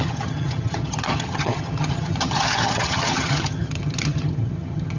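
Cardboard blind box being handled and a shiny black plastic wrapper holding a mini vinyl figure crinkling in the hands, with a few light clicks and taps in the first couple of seconds.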